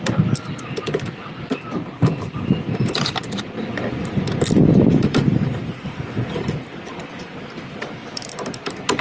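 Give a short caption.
Scattered metallic clicks and clinks of a hand driver with a Torx T30 bit undoing the bolts on a diesel fuel filter housing lid, with tool handling noise in between.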